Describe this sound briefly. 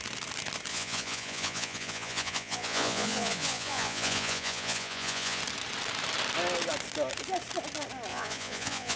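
Red Star ground fountain firework burning: a steady hiss of spraying sparks with rapid, dense crackling pops.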